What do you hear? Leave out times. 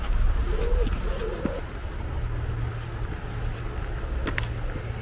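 Birds calling.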